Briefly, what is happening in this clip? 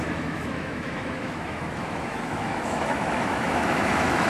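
City street traffic going by, with no engine close by.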